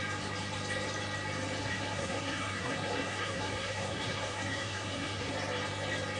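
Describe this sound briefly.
Electrolux EWF9042R7WB front-loading washing machine running mid-cycle: a steady low hum with water running through the machine.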